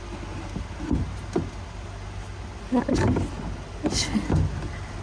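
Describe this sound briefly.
Scattered light knocks and clicks, about eight in all.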